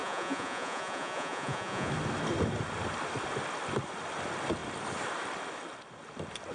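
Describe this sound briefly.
Rushing, splashing water of a shallow river rapid around a kayak's bow as it runs through.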